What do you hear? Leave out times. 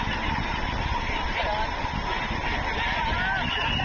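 Players' distant shouts and calls across a football pitch over steady low background noise.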